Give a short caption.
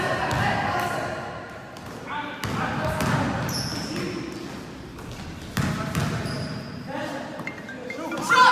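A basketball bouncing on a gym floor, mixed with players' indistinct voices and calls, echoing in a large hall.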